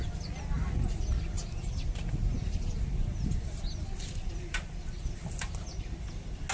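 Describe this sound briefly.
Small birds chirping faintly over a steady low rumble.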